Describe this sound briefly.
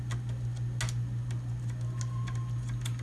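Small irregular clicks and ticks of plastic cable connectors being worked loose by hand from a circuit board, over a steady low hum.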